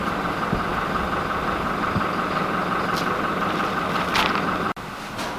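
Steady background drone like an idling engine, with no speech, that cuts off abruptly about four and a half seconds in, leaving quieter room tone.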